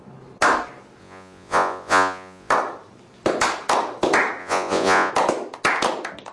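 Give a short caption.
A slow clap by a small group.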